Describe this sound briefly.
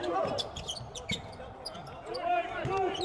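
Live court sound of a college basketball game: a basketball bouncing on the hardwood floor in scattered sharp knocks, with players' voices calling out on the court and no crowd noise.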